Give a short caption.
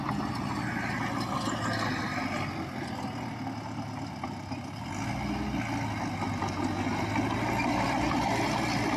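Heavy diesel engine of earthmoving machinery running.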